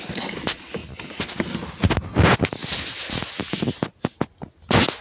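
Handling noise: fingers and clothing fabric rubbing and scraping over a phone's microphone as it is moved about. Irregular rustles and clicks are loudest in the middle, with one more short rustle near the end.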